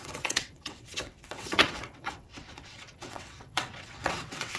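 Paper rustling as an envelope and the papers inside it are handled: an irregular run of short crinkles and scrapes.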